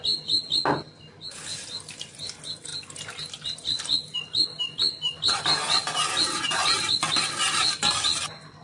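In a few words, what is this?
bird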